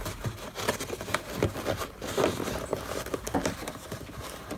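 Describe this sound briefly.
Irregular small clicks, knocks and rustles of hands handling a seatbelt-sensor wiring connector and the floor carpet of a car.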